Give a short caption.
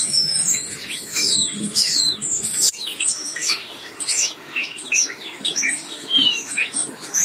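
Many small songbirds chirping together in a dense, continuous chorus of short high chirps and quick down-sweeping notes.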